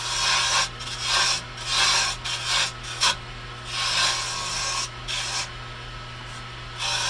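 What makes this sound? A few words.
wood lathe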